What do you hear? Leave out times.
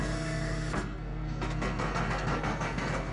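Tracked excavator fitted with a hydraulic breaker: its diesel engine runs steadily under rapid clattering and knocks as the breaker works the rock.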